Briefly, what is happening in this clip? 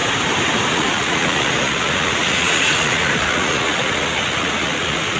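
Indus River floodwater rushing and churning through a barrage, a loud, steady wash of fast-flowing water at high flood.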